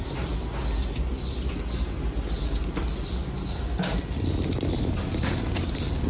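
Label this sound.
rooster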